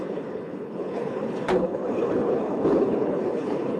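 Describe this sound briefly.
Ice hockey play around the net: skates scraping the ice over the steady rumble of the rink.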